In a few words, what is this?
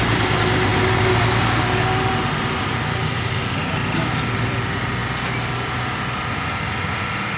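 engine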